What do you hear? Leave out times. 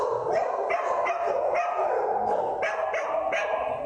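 Many shelter dogs barking and yipping at once from the kennel runs, a loud, steady din of overlapping barks with no pause.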